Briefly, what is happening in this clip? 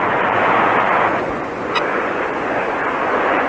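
Jet airliner engines running hard on the runway, a loud, steady rushing noise.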